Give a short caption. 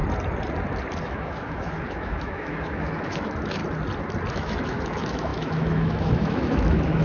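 Waterside noise of moving water against a boat or shore.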